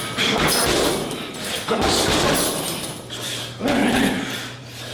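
Strikes landing on a heavy bag: about four hard thuds, roughly one and a half seconds apart, each fading out briefly.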